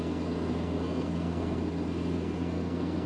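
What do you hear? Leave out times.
A vehicle engine running steadily.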